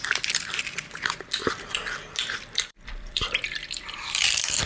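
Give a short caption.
Pani puri being eaten close to the microphone: crisp, hollow puri shells crunching in repeated sharp bites, with chewing in between.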